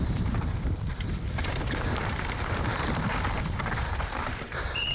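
Mountain bike descending a rough enduro trail at speed: wind blasting the camera microphone, tyres rumbling over dirt and the bike rattling over rocks. A brief high squeal sounds near the end.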